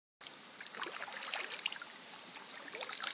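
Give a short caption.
Kayak paddles dipping into and pulling through calm stream water, with irregular splashes and drips off the blades.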